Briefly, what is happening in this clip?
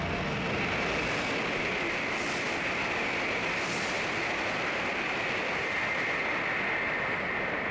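E7/W7-series Shinkansen passing at high speed.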